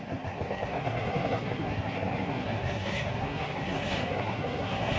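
Dense fizzing splashes of many fish fry churning at the surface of the water inside a pond net enclosure, over a steady machine hum. From about three seconds in, soft swishes of water come about once a second.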